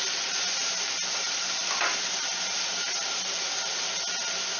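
Marinated chicken breasts sizzling on a hot ridged grill pan over medium heat, just turned over, with small crackles throughout. A single sharp click comes about two seconds in.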